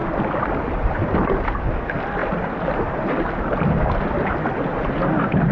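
Racing canoe being paddled: paddle strokes in the water and water running along the hull, with a few louder splashes or knocks near the end.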